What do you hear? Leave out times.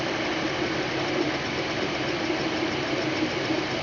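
MakerBot Replicator desktop 3D printer running a print: a steady whirring hum from its stepper motors and cooling fans, with a middle tone that swells and fades as the print head moves.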